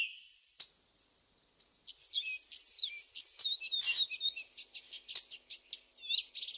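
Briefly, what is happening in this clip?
Insects trilling in a steady high-pitched chorus.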